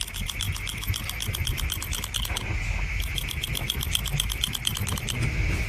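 Manual squeeze-handle hair clippers cutting hair at the nape, faint and rapid: about nine clicks a second as the blades snap shut, in two runs with a short pause about halfway through.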